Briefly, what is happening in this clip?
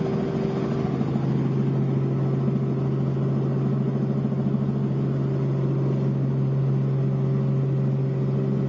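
Cabin noise of a Robinson R44 Raven I helicopter as it comes in low and settles on the ramp: the steady drone of its piston engine and rotors, dominated by a constant low hum.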